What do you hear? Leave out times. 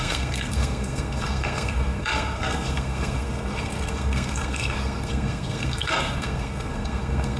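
Metal ladle and spoon clinking against a ceramic soup bowl as soup is served, with small liquid splashes. There are three sharp clinks with a short ring.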